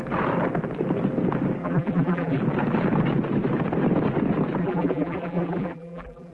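Hoofbeats of several horses at a gallop, a dense clatter that stops abruptly about six seconds in.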